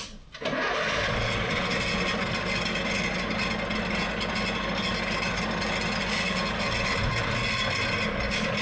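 Vintage IFA H6 bus's diesel engine starting about half a second in, just after a short click, then running steadily.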